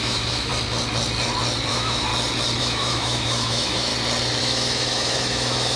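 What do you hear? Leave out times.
John Deere 4020 hot stock tractor's engine running hard while pulling the sled, its pitch slowly sagging as it lugs down under the load.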